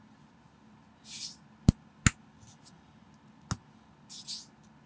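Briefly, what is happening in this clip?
Small plastic building bricks clicking as they are pressed and snapped together by hand, in irregular sharp clicks. A few short rustles come as pieces are handled.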